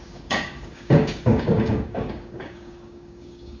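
Metal clanks and clinks of tools or parts being handled in a car's engine bay: a few sharp knocks in the first couple of seconds, the loudest about half a second and a second in, over a faint steady hum.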